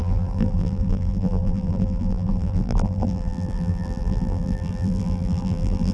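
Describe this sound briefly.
Steady low rumble and wind buffeting on an action camera's microphone as it rides on a cyclocross bike over grass and dirt, with scattered clicks and rattles from the bike.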